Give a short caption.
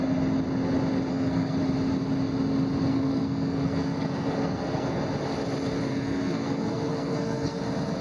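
Kaiser Premier CV100 vacuum excavation truck running under load: its engine and positive-displacement blower make a loud steady drone, and a hum in it shifts slightly in pitch now and then. A strong hiss runs under it, from the high-pressure water wand spraying.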